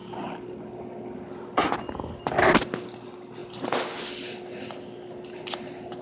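Handling noise: rustles and bumps as hands and the phone move over a blanket and laptop, with one sharp knock a little under three seconds in. A faint steady hum runs underneath.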